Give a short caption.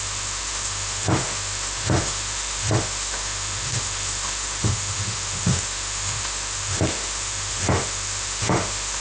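Chopped onions frying in olive oil and butter in a pan on full heat, a steady sizzle.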